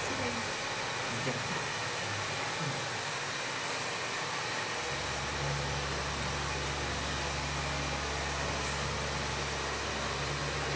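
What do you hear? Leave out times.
Steady machine-like rushing noise.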